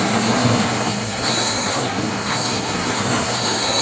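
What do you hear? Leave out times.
Steady engine-like running noise: a dense, even hiss with a faint low hum underneath.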